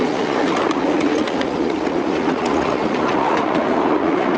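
Live-steam miniature ridable train running along its track: a steady rolling rumble of the cars' wheels on the rails, with scattered clicks over the rail joints.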